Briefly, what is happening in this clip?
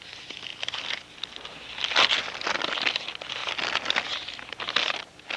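Paper crinkling and rustling by hand in irregular bursts as a wrapped bundle is opened and unfolded.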